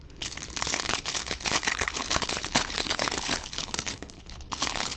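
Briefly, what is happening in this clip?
Silvery foil wrapper of a 2020 Panini Absolute Baseball hobby pack being torn open and crinkled as the cards are pulled out.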